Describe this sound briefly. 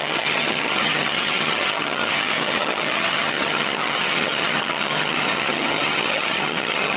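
BR Standard Class 4 4-6-0 steam locomotive 75014 pulling away with a train. Its exhaust beats rhythmically, with steam hissing from around the cylinders.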